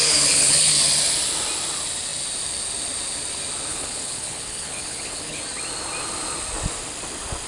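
Ares Ethos QX130 mini quadcopter's motors and propellers whining at high pitch as it spins up and lifts off, loudest about half a second in, then fading to a steadier, fainter buzz as it climbs away.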